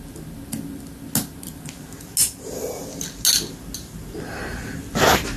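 Small metal clicks and taps as a metal link watch bracelet and a spring bar tool are handled, the loudest about two seconds in. A brief, duller noise follows near the end.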